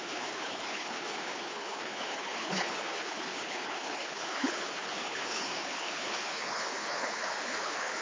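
The Kilchis River running over a shallow riffle: a steady, even rush of water.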